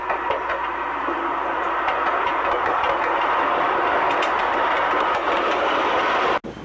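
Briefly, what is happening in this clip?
A train running on its rails: a steady rush of wheel and rail noise with scattered clicks, growing louder.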